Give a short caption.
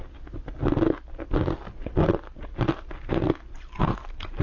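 Close-miked crunching and chewing of a crumbly green frozen powder eaten by the spoonful.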